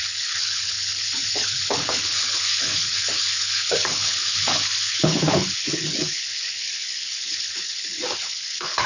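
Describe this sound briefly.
Sliced onions, tomatoes and green chillies sizzling steadily in hot oil in an aluminium kadai.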